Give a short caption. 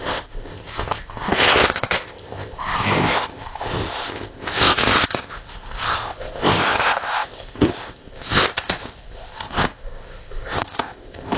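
Close-up biting and chewing of soft, squeaky freezer frost: a steady run of irregular crisp crunches as packed frost is bitten off and crushed between the teeth.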